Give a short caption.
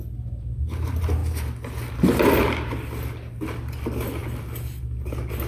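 A dog nosing and rummaging through a cardboard box of empty cardboard food boxes and toilet paper rolls, hunting hidden kibble: continuous cardboard rustling and scraping.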